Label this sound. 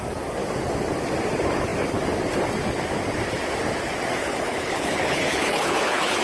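surf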